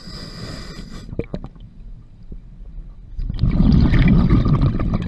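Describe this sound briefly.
Scuba diver breathing through a regulator underwater: a short hissing inhale.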